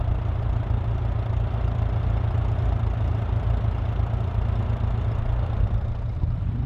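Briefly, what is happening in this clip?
Vintage David Brown Cropmaster tractor engines running steadily at low revs as the tractors are driven slowly past, a continuous low engine drone.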